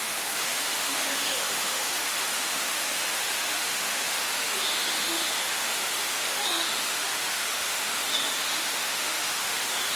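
Small waterfall cascading over rocks into a pond: a steady, even rushing and splashing of water.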